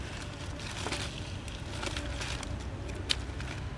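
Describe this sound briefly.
A metal spoon scraping along a water snake's body over a bed of fresh leaves, the leaves crinkling.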